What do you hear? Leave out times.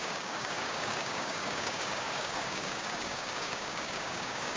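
Steady rain falling on a water surface: a dense, even hiss of drops that holds constant throughout.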